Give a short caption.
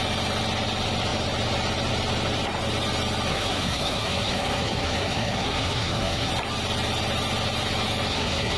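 Large vertical band sawmill running steadily while its blade rips a cananga (ylang-ylang) log into thin stick-sized beams, with a few brief dips in level.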